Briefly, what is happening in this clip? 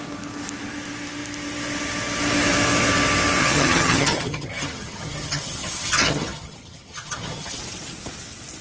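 Dishwasher running: a steady motor hum with water washing inside and a few knocks and clatters.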